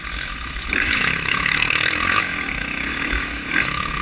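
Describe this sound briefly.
Dirt bike engine running at speed, revving up and falling back again and again, with wind rumbling on the microphone.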